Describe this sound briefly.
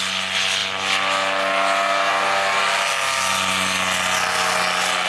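Paramotor engine and propeller running at varying throttle as the machine flies low past, its buzzing pitch rising and falling.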